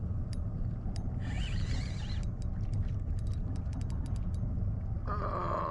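Fishing reel clicking in irregular runs as a hooked tripletail pulls and is reeled in, over a steady low rumble.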